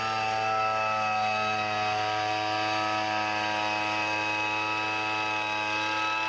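Small engine of a two-man mechanical tea harvester running steadily at a constant high speed while the cutter bar is carried over the tea bushes.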